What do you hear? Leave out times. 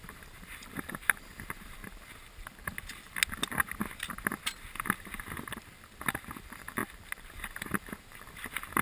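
Water lapping and splashing against shoreline rocks, with many irregular clicks and rustles from handling close to the microphone.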